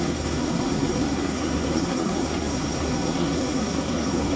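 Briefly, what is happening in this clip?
Sun Joe SPX3000 electric pressure washer starting up.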